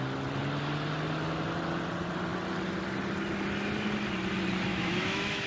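Small car's engine running as the car drives up and slows, a steady hum whose pitch sinks gradually, with a brief dip and rise near the end.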